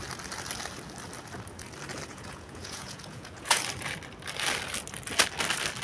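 Dry krill groundbait poured from its packet into a plastic bucket, then plastic bait packets crinkling and rustling as they are handled, with two sharp clicks partway through.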